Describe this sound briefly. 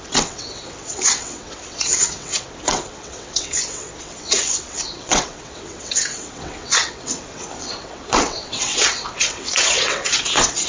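Soft, sticky bread dough being kneaded by plastic-gloved hands on a wooden board.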